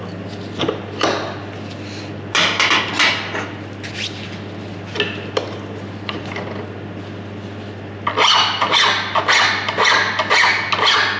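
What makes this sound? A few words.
file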